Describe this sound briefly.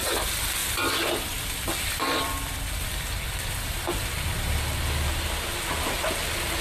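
Metal spatula stirring and scraping in an aluminium wok of shredded tuna simmering in sweet soy sauce, over a steady sizzle.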